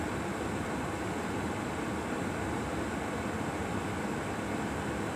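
Car air-conditioning blower running flat out, a steady even rush of air.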